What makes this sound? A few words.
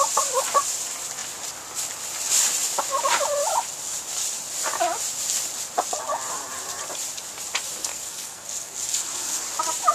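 chicken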